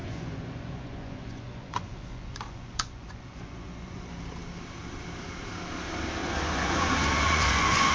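A motor vehicle running nearby, swelling louder in the last few seconds, with a few sharp clicks about one and a half to two and a half seconds in.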